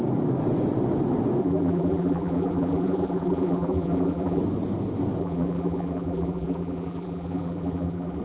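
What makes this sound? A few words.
train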